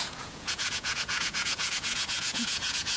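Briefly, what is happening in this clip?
Rust being sanded by hand off the blade of a vintage cleaver: fast back-and-forth rubbing strokes in long runs.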